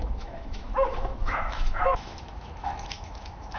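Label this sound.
dog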